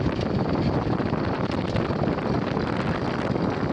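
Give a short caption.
Speedboat engine running steadily while towing a parasail, mixed with wind buffeting the microphone.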